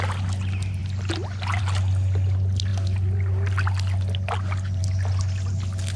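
A steady low hum, switched on just before, holds under light water trickling and dripping around a kayak gliding through still water.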